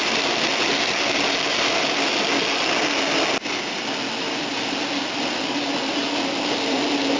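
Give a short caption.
Battery-powered Tomy Plarail toy trains running on blue plastic track: a steady mechanical whirr from their small electric motors and gears.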